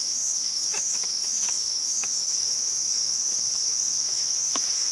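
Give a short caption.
Insect chorus.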